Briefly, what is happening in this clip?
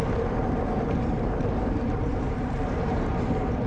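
Loud, steady wind noise on the microphone of a road-bike racer's camera at racing speed, with a steady hum under it.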